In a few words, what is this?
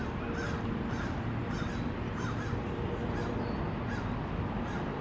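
bird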